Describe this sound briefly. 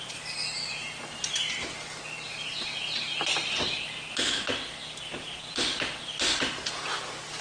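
A socket wrench ratcheting and a torque wrench clicking as the brake caliper slider bolts are tightened to torque: scattered short metallic clicks and taps.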